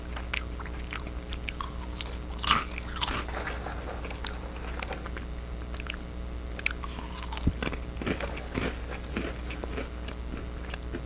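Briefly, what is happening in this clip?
A person chewing mouthfuls of crunchy goldfish-shaped crackers, with sharp, irregular crunches scattered throughout over a steady low hum.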